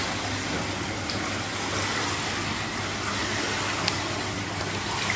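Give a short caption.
Steady rush of running water, with a low steady hum beneath.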